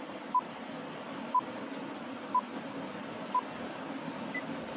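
Countdown timer beeps: four short, high beeps a second apart, then a fifth, higher beep, over a faint steady hiss.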